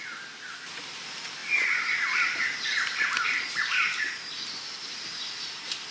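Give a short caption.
Forest birds chirping and singing in short warbling phrases over a steady high-pitched insect drone.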